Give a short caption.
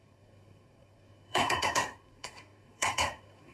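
Kitchen utensils and dishes knocking and clinking against a cooking pot.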